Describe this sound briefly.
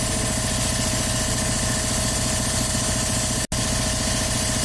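Gravity-fed PointZero airbrush spraying acrylic paint: a steady hiss of air through the nozzle with a steady hum underneath.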